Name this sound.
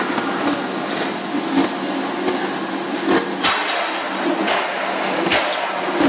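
paper cutter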